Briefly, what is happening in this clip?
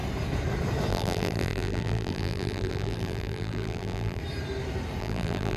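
Double-stack intermodal container cars of a freight train rolling steadily past: a loud, continuous rumble of steel wheels on rail with a high-pitched wheel squeal over it.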